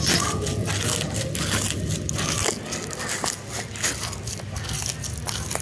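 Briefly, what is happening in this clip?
Tortoise biting and tearing fresh green leaves and stems: faint, irregular crunching clicks.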